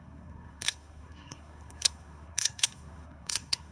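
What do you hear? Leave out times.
Sharp metallic clicks and clacks of an Ed Brown .45 pistol being handled after shooting.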